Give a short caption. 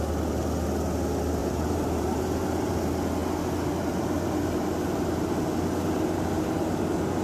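Chevrolet L5P 6.6-litre Duramax V8 turbo-diesel running at raised idle during a forced DPF regeneration, a sound the owner calls brutal.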